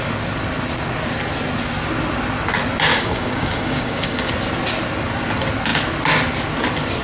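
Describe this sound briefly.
Small Phillips screwdriver undoing the screws that hold a laptop battery: scattered light clicks of the metal tip on the screws.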